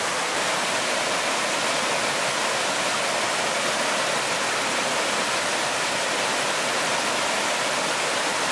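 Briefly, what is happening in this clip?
Waterfall: a steady, unbroken rush of falling water, an even hiss with little deep rumble.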